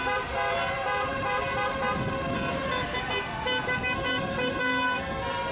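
Many car horns honking at once in a slow victory motorcade, overlapping at different pitches, some short toots and some held.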